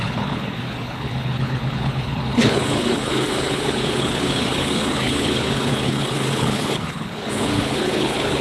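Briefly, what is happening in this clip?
Woodland Mills HM130 Max portable band sawmill running steadily under load, its gas engine droning as the band blade cuts lengthwise through an old wooden railroad tie. The used blade is getting hard to push through the wood and leaves a rough, stringy cut.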